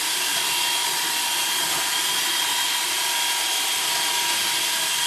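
iRobot Roomba Dirt Dog sweeping robot running, its brush and drive motors giving a steady whine while it is caught under low furniture.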